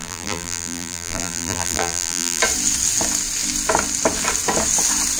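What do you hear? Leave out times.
Chopped shallots, garlic and spices sizzling in oil in a non-stick pan, with a steady hiss.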